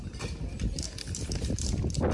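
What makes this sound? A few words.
spray paint can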